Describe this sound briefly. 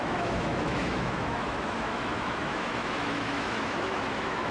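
Midosuji Line metro train moving along a station platform: a steady, loud rumble of wheels on rail and running gear.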